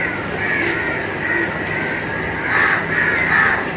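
Birds calling repeatedly.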